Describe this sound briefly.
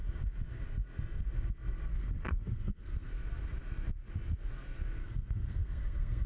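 Honda 135 outboard motor running at cruising speed, with the hull knocking repeatedly on the chop and wind buffeting the microphone.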